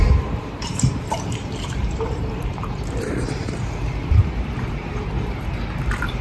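Coffee poured from a stainless steel pot into a ceramic mug, a faint trickle of liquid.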